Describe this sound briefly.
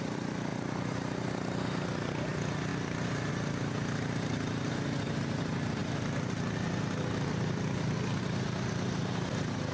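Small all-terrain vehicle engine running steadily under load.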